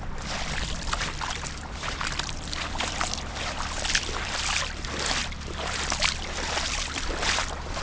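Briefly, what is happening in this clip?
Two people in gumboots wading through shallow floodwater, their steps splashing and sloshing in a steady rhythm.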